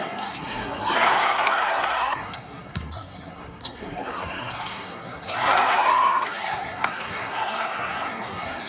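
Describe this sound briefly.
Live gym sound of college basketball heard from the stands: a basketball bouncing on the hardwood floor over a steady murmur of crowd voices.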